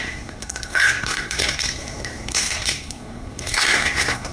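Eggs being cracked into a stand mixer's stainless steel bowl: a handful of short, sharp cracks and crunches of shell, spaced about a second apart.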